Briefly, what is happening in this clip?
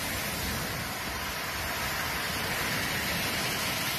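Ocean surf breaking and washing up a sandy beach in repeated surges.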